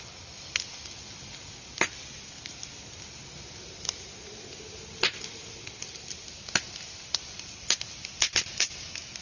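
Wood fire crackling and popping: sharp snaps about one and a half, four and a half and seven and a half seconds in, a quick run of three near the end, and fainter ticks between, as the burning logs spit sparks.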